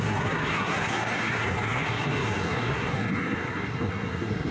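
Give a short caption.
Highway traffic going past.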